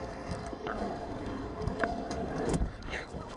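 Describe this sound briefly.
Stunt scooter wheels rolling over concrete with a continuous rumble, heard through a camera mounted on the handlebars.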